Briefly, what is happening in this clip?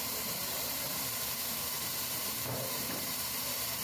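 A steady, even hiss throughout.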